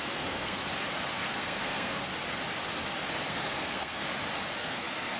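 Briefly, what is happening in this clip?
Tall waterfall in full flow pouring onto rocks and into its plunge pool: a loud, steady rush of falling water.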